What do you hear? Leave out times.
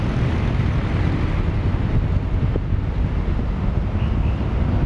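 Car driving on a road, heard from inside the cabin: steady engine and tyre noise.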